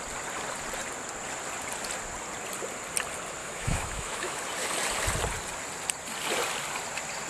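Shallow river water rushing steadily over a rippled riverbed, with a couple of brief low thumps about four and five seconds in.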